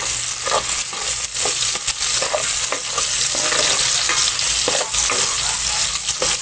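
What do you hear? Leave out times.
Sliced onion and garlic sizzling in hot oil in a metal pot as they are sautéed and stirred.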